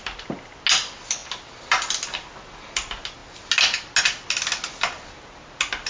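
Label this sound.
torque wrench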